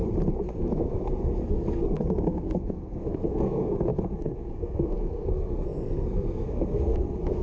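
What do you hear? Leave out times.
Steady wind rush and rumble on the microphone of an action camera carried on a cyclocross bike ridden fast over bumpy grass, with occasional knocks and rattles from the bike.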